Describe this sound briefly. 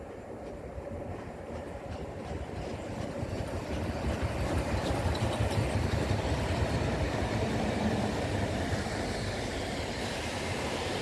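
Vintage passenger train passing at speed.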